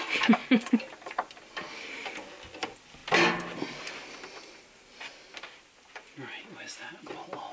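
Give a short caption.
Scattered light clicks and taps of hand work on the Volvo 240's bonnet hinge as the bolts are fitted.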